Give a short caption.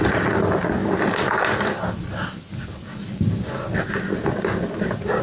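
Soft Reform gym chalk discs and cubes crushed and crumbled between the hands, powder squeezed and falling in a steady crumbly crunch.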